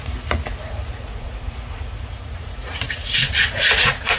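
Mostly near silence, then from about three seconds in a run of soft clicks and rustles as a small stack of Pokémon trading cards is handled and shuffled in the hands.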